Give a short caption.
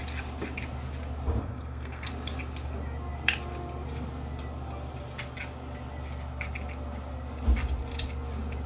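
Scattered small clicks and taps of plastic parts being handled while a Hubbell GFCI receptacle is taken apart, over a steady low hum.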